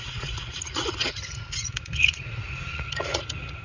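Saw chain being pulled by hand along the guide bar through a clamp-on chainsaw sharpener jig: faint, scattered metallic clicks and light rattles of the chain links.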